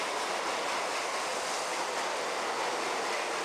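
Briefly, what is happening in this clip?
R44 New York City subway train pulling into an underground station: a loud, steady rumble of steel wheels on the rails with faint wheel squeals.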